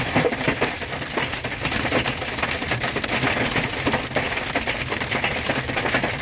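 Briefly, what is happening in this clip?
Large hailstones beating on a truck's windshield and roof, heard from inside the cab as a dense, unbroken clatter of hard hits. The hail is heavy enough that the windshield seems about to break.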